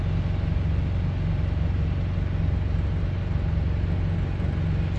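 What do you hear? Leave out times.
Steady low engine rumble with a regular throb, heard from inside a running vehicle's cab.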